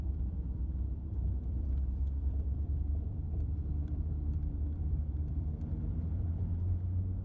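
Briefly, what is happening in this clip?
Engine and road noise heard inside a moving vehicle's cabin: a steady low rumble, with the engine note rising and falling several times as it takes the bends.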